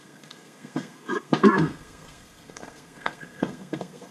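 A man coughing or clearing his throat harshly about a second in, the cough of a head cold, followed by a few light clicks of objects handled on a workbench.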